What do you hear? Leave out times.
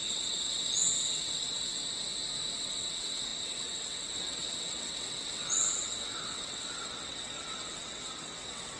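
Rainforest insect chorus.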